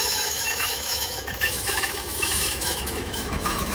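Electric tram passing: a steady rolling rumble and hiss, the sound coming from above and below at once, from the overhead wire and the wheels on the rails.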